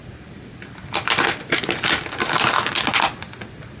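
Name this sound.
plastic packaging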